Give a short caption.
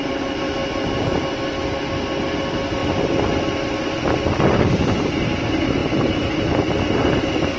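Truck-mounted mobile crane working as it lowers a steel section.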